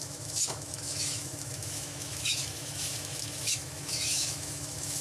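Spatula stirring and scraping rice around a frying pan, a scrape roughly every second, over a light sizzle of the rice frying in oil. A steady low hum runs underneath.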